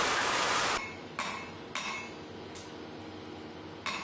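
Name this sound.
hammer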